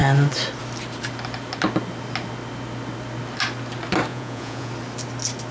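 A few small sharp clicks and taps, the loudest two about three and a half and four seconds in, from hands handling lace and craft materials on a tabletop.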